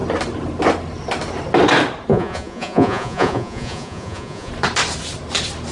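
Freshly laid-up fiberglass mold being flexed and pried apart by hand at its flange: a string of sharp cracks and knocks, the loudest a pair about one and a half seconds in, as the mold comes away.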